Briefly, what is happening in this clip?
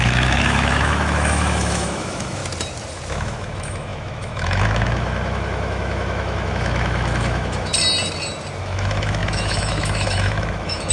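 An engine running and revving up and down in steps.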